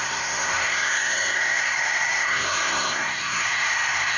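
Small cordless dog-grooming clipper running with a steady electric buzz as it shaves the hair on a poodle's foot, its pitch wavering briefly about two and a half seconds in.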